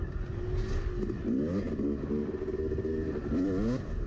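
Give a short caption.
Yamaha YZ250X two-stroke dirt bike engine heard close up from on board, revving up and falling off again and again as the rider works the throttle through the gears at speed.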